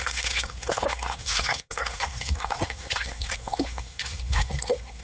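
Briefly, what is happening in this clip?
Bare hands scooping and squeezing thick wet mud in a waterlogged hole: a busy, irregular run of squelches, sucks and small slops with no steady rhythm.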